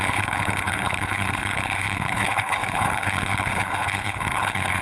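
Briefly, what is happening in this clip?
Twin Mercury OptiMax two-stroke outboard motors running at racing speed on an offshore powerboat, heard close up from the deck. A loud, steady drone that holds one pitch throughout.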